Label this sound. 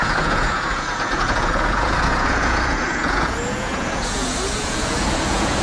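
vehicle engine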